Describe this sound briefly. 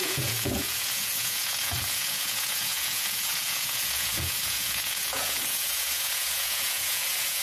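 Chopped winged beans sizzling steadily as they stir-fry in a hot wok. A metal spatula knocks and scrapes against the pan a few times as they are turned.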